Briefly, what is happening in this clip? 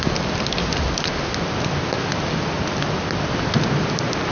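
Wood campfire crackling, with sharp pops scattered irregularly over a steady hiss.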